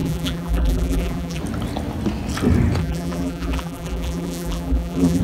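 Eating rice by hand: soft chewing with small scattered mouth clicks, and fingers mashing and mixing rice on a steel plate.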